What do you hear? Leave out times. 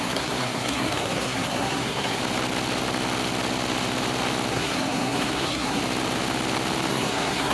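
Stearman biplane's radial engine and propeller running in flight under heavy wind rush on a wingtip-mounted camera.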